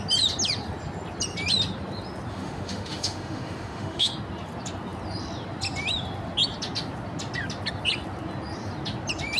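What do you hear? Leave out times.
Asian glossy starlings giving short, sharp, high chirps in scattered clusters, over a steady low background noise.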